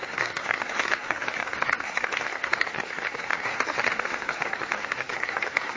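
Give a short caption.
Steady applause, many hands clapping in a dense, even crackle that neither swells nor fades.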